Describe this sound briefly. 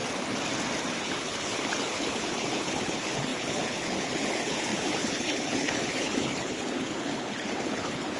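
Fast-flowing open water of the partly frozen Zanskar River rushing past the edge of the ice shelf.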